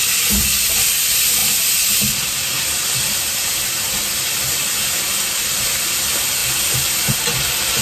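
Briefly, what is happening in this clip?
Thin-sliced pork sizzling in a hot frying pan, a steady hiss, while it is stirred with long cooking chopsticks that knock and scrape against the pan now and then.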